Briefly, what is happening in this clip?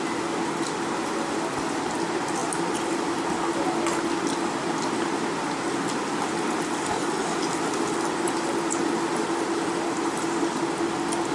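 Steady background hiss with a low hum, under quiet eating sounds as rice is mixed by hand on a plate.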